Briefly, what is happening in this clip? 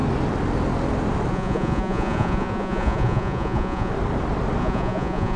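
Bajaj Dominar 400 single-cylinder motorcycle riding at speed inside a road tunnel: a steady, loud rush of engine and road noise mixed with surrounding traffic.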